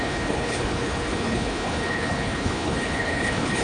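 Steady running noise of a fruit packing line's machinery (powered roller conveyors and large fans), with a steady high whine running through it.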